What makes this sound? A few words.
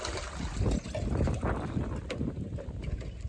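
fish splashing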